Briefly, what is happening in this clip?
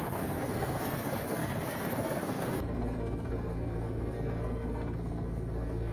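Mi-8-type twin-turbine military helicopter hovering overhead: turbine whine and main-rotor noise, with wind buffeting the microphone.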